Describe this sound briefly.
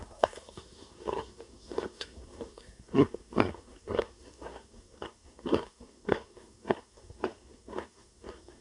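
Close-miked eating of a crisp white snack.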